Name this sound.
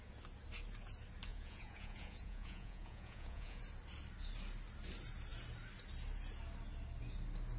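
pigeon chick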